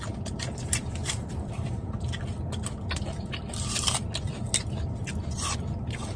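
Close-up chewing and crunching of food: irregular small crunches and clicks, one slightly longer crunch about four seconds in, over a steady low hum.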